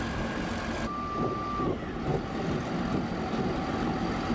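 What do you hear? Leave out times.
Grimme Varitron 220 self-propelled potato harvester running as it lifts and unloads potatoes: a steady engine and machinery noise with a steady whine over it. The sound changes abruptly a few times.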